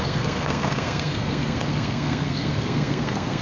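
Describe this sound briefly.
Domestic cat purring steadily while its head is stroked, a low even rumble with a few faint clicks over it.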